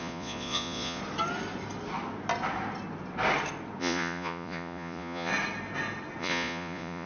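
Kitchen clatter: dishes and utensils being handled, with irregular clinks and knocks about once or twice a second and a sharper knock near the end.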